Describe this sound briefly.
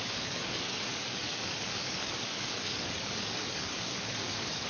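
Heavy rain pouring down in a storm.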